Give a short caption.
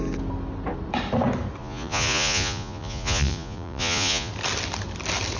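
Plastic food packaging crinkling in irregular bursts as wrapped and bagged groceries are handled.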